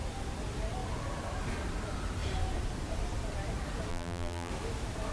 Agion Pateron, Corfu, Greece - Agion Pateron Square - Πλατεία Αγίων Πατέρων
People talking in the background.